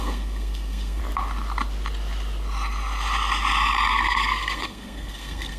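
Kitchen knife cutting down through a mousse cake with a jelly top and sponge base. A sharp tick about one and a half seconds in, then a scraping sound lasting about two seconds that stops abruptly.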